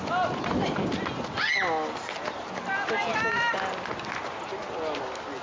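Several voices shouting and cheering over one another, high-pitched calls rising and falling, with a few sharp clicks mixed in; the crowd's reaction to a ball put in play in a youth baseball game.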